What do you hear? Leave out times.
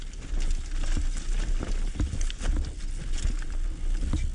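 Mountain bike ridden fast down a steep, rooty dirt trail: the chain, frame and suspension rattle and clatter over roots and bumps, with irregular sharp knocks, tyres crunching on dirt, and a steady wind rumble on the camera microphone.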